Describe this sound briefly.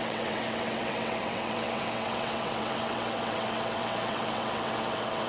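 Kitfox light aircraft's piston engine and propeller droning steadily in cruise flight, heard from inside the cockpit with a rush of air over the cabin.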